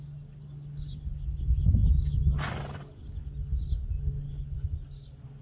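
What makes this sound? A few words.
horse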